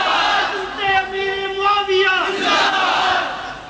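Call-and-response chanting: a crowd shouts in unison, then a man calls out a long, drawn-out held note that falls away at its end, and the crowd shouts back again.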